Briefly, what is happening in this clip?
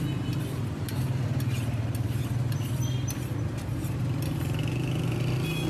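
Beef chapli kababs frying in a large shallow pan of oil, with many short crackles, over a steady low rumble of street traffic.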